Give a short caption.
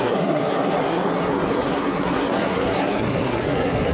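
Steady rush of flowing river water.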